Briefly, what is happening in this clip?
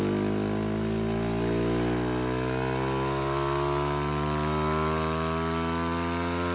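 Yamaha Y15ZR's single-cylinder engine, rebuilt to Spec 62, pulling under load on a chassis dynamometer. Its pitch rises slowly and steadily as the revs climb through a dyno run.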